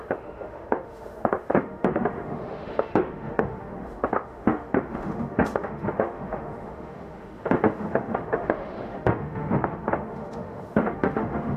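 Fireworks display: a rapid string of shell bursts and crackling pops, thinning briefly around the middle before a dense flurry of bangs.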